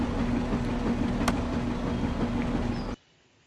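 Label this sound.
electric motor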